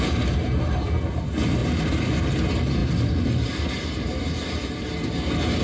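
Action-film battle soundtrack, a dense rumbling roar of effects with heavy bass, played through a Creative Inspire 5.1 5700 speaker system with subwoofer and picked up in the room. It eases off a little partway through and swells again near the end.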